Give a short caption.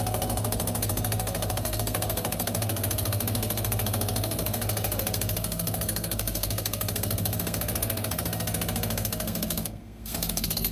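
Jackhammer chipping hardened concrete out of a cement mixer truck's drum, running in long loud stretches.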